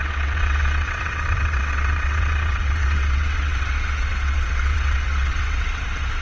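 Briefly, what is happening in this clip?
Paramotor engine and propeller running steadily in flight.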